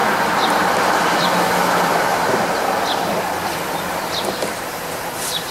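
Short, high chirps of a small bird, repeated every second or so, over a steady background hum.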